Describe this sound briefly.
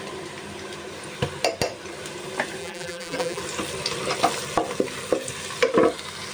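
Oil sizzling steadily in a pot as ground turmeric, chilli and coriander fry with onions and garlic paste, while a metal spoon scrapes the paste from a bowl and clicks against the dishes several times.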